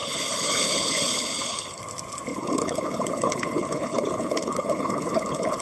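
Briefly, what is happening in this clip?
Scuba diver breathing through a regulator underwater: a short hiss of inhalation.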